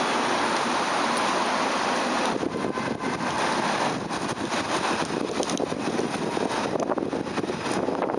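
Alstom Citadis tram approaching a stop on wet rails, heard under a steady noisy wash of wet-street noise and wind on the microphone.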